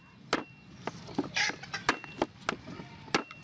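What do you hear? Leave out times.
Cooked lobster claw being cracked open by hitting it with a wooden pounder: about ten sharp knocks at an uneven pace.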